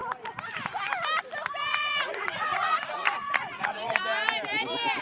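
Many overlapping voices of children and adults calling and shouting across an open field, none close enough for words to be made out.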